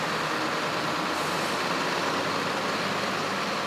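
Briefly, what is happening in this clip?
Scania R500 V8 truck engine running steadily while its hooklift hydraulics pull a loaded container up onto the truck.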